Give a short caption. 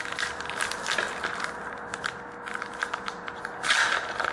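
Hockey card packs being opened and their cards handled.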